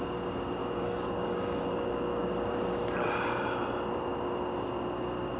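Distant construction machinery at a bridge rebuild a couple of miles off: a steady mechanical drone with a few constant tones in it. A brief louder noise comes a little past halfway.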